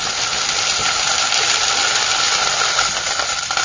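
Leftover water droplets sizzling off a hot cast-iron skillet over medium heat, drying the pan after washing: a steady hiss with fine crackling.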